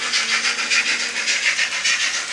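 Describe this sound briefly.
N-scale model train, an Arnold BR 18 steam locomotive model hauling Rheingold coaches, running along its track with a steady, fast rattle.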